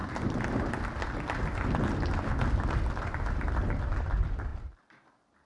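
An audience applauding, many hands clapping together, which cuts off suddenly about four and a half seconds in.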